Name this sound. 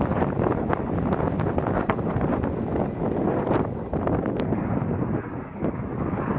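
aircraft engine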